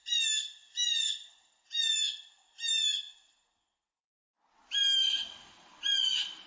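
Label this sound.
blue jay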